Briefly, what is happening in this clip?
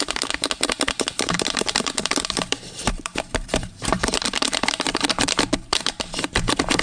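Fingertips and nails tapping and scratching rapidly on the sealed lid and sides of a plastic cereal cup, close to the microphone.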